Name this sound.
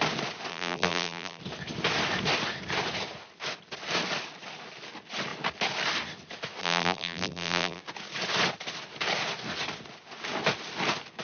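snow footsteps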